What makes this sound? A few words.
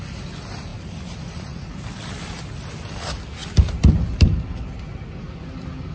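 door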